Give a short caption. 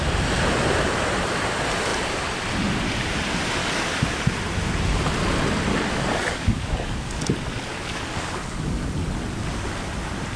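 Deep rumble of Anak Krakatau erupting, heard across the sea, with wind buffeting the microphone and surf underneath.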